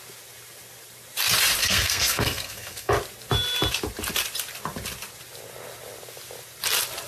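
3D-printed robotic arm swinging through a ball toss: a burst of rattling clicks and knocks from its plastic parts starts about a second in and lasts a few seconds, with a brief thin whine in the middle and a few more clicks near the end.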